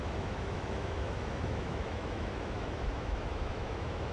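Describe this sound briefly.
Steady background hiss.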